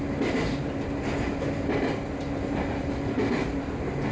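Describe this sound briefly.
Electric commuter train running on the Joshin Line, heard from inside the car.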